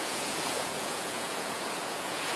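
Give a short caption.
Ocean surf.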